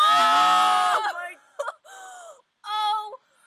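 A girl's loud, drawn-out cry of disgust lasting about a second and a half, followed by two shorter vocal sounds, in reaction to the smell of beef and gravy baby food.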